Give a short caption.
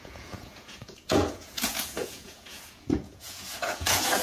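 Cardboard shipping box being opened: a blade slitting the packing tape, the flaps folded back and crumpled brown paper packing pulled out. The result is a run of irregular rustles and scrapes with a few sharp cardboard knocks.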